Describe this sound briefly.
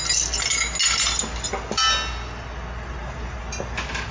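Small steel parts of a disassembled 1886 Winchester lever-action rifle clinking against one another as they are picked through and handled.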